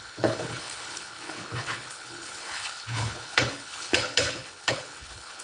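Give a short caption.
Chapati sizzling in oil in a frying pan, with a metal spoon scraping and tapping against the pan now and then.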